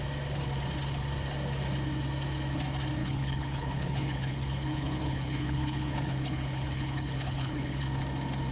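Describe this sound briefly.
Farmall 560 tractor engine running steadily under load, driving a New Holland Super 66 small square baler through its PTO shaft as it picks up a windrow of hay.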